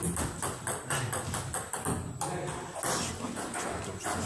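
Table tennis rally: the ball clicks back and forth in quick alternation between the bats and the table, several sharp ticks a second, before the point ends a little past halfway.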